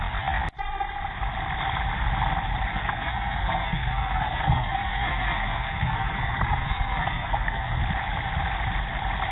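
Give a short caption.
Steady wash of water rushing and splashing along a moving K1 racing kayak, picked up by a camera mounted on the hull at water level.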